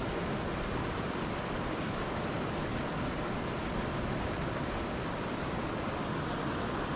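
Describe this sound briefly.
Steady rushing of a fast-flowing river.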